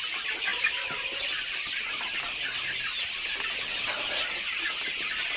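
A crowded pen of about a hundred young Darag native chickens peeping and clucking all at once, a steady dense chatter of many high little calls.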